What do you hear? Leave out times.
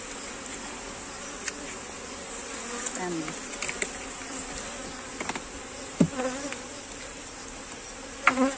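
Honeybees buzzing around an open nucleus hive, with a few bees passing close by, their pitch sliding down.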